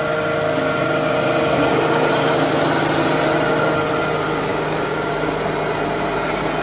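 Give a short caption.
Chevalier FSG-1224 AD surface grinder running: a steady machine hum of several held tones that swells and eases a little, with a couple of faint clicks.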